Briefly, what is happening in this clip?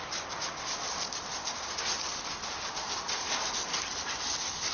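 A puppy's paws scuffing and crunching on loose gravel as it sniffs around, many small irregular clicks over a steady outdoor hiss.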